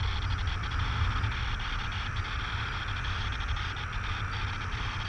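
Wind from the airspeed of a paraglider in flight rushing over the camera's microphone: a steady low rumble with a hiss above it.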